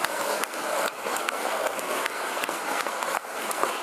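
Large audience applauding, steady dense clapping throughout.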